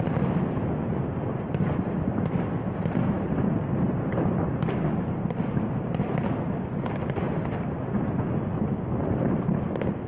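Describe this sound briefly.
Aerial fireworks display going off: a steady stream of overlapping bangs and pops with no pause.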